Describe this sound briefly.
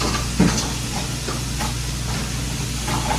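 Diced bacon sizzling steadily in a frying pan as its fat starts to render, with a few soft knocks from handling at the stove.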